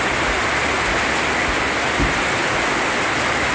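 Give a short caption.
Heavy rain falling steadily, a dense, even hiss with a few faint knocks.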